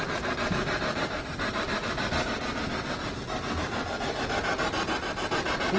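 Spirit box, a radio scanner used in ghost hunting, sweeping through stations: a steady hiss of static chopped into rapid, even pulses.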